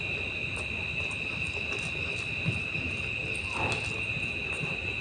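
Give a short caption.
Soft eating sounds: chewing, and fingers mixing rice and curry on a plate with small wet clicks. A steady high-pitched tone runs underneath throughout.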